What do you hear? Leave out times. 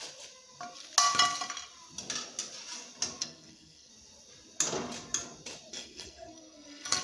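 Slotted steel skimmer clanking and scraping against a metal kadhai as fried pakoras are scooped out of hot oil: scattered sharp metallic knocks.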